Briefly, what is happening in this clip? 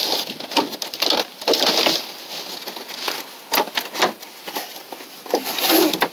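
Hands working plastic and metal parts at a minivan's radiator and A/C condenser: irregular clicks, knocks and rattles.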